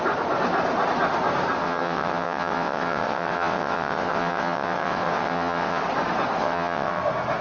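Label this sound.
model train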